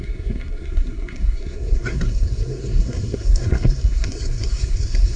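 Muffled underwater ambience: a steady low rumble with many scattered crackling clicks, one sharper click about three and a half seconds in.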